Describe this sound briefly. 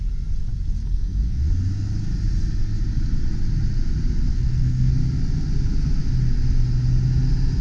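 Ford E450 Super Duty's 7.3-litre Power Stroke turbo-diesel V8 running, a heavy low rumble throughout.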